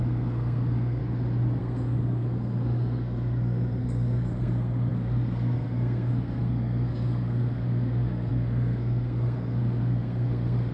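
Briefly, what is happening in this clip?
A steady low hum over an even rushing background.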